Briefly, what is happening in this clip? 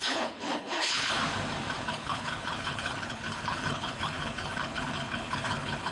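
1963 Chevrolet C10 pickup's engine being started.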